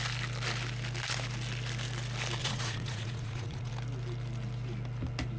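Plastic packaging crinkling and a few sharp clicks as a microphone is taken out and handled, over a steady low hum.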